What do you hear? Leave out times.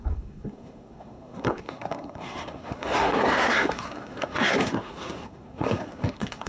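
Household handling noises: a scatter of sharp knocks and thuds as things are picked up and set down, with two stretches of rustling in between.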